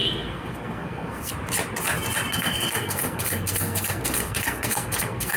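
Tarot cards being shuffled by hand: a quick, uneven run of crisp card flicks and slaps that starts about a second in.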